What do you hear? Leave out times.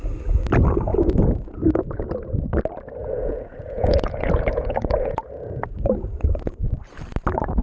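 Muffled underwater water sound through an action camera's waterproof housing.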